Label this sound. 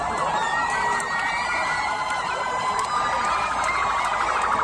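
police siren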